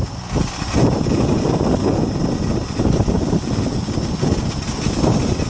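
Boat engine running under way, mixed with gusting wind on the microphone and the wake churning behind the stern: a loud, dense, uneven rush with no clear rhythm.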